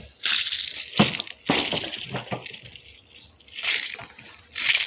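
Fidget toys being handled: silicone pop-its shifted about and a mesh squishy stress ball squeezed by hand, in about five short bursts of scratchy noise.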